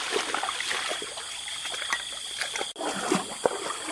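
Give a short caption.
Steady insect chorus, a high chirring, with water trickling and splashing over it.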